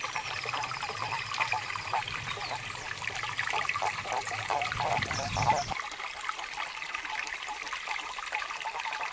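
Water trickling in a shallow stream, with a low rumble underneath that swells and cuts off suddenly about five and a half seconds in.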